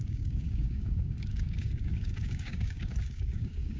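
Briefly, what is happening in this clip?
Mountain bike ridden fast down a dirt singletrack: steady low rumble of tyres on dirt and wind on the action camera's microphone, with frequent clicks and knocks from the bike chattering over bumps.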